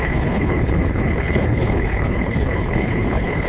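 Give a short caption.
A vehicle driving along a dirt forest trail: steady engine and tyre rumble with a steady high-pitched whine on top.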